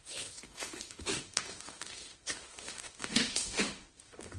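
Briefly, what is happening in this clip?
Hands squeezing and stretching thick clay slime.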